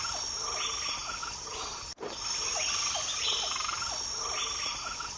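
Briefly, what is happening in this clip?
Forest ambience of insects and frogs: a steady high insect trill.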